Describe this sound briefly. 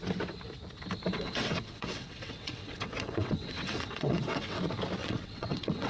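Irregular clicks, taps and knocks of a hard plastic fuse box housing and its clips being handled and pushed into place in a Toyota Tundra engine bay, with a few louder snaps scattered through.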